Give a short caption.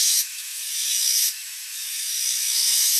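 Turning gouge cutting a spinning wooden blank on a wood lathe in short, irregular hissing passes with brief gaps.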